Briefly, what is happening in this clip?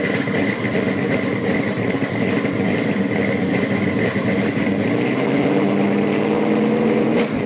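Loud car engine running with some revving, used as the sound under a channel intro.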